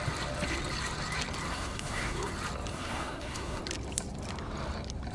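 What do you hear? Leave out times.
A hooked fish splashing at the surface close to the bank as it is reeled in, over a steady background hiss.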